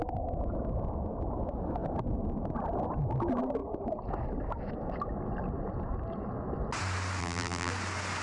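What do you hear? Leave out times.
Underwater sound in a rocky mountain stream: muffled gurgling and churning with scattered sharp clicks.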